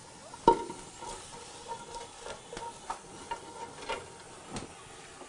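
Boiled greens being tipped from a terracotta bowl into an iron cauldron of boiling broth: a sharp knock about half a second in, then scattered light taps and clinks.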